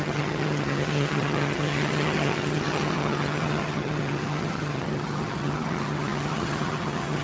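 A steady low hum under an even hiss of background noise, unchanging throughout, with no distinct events.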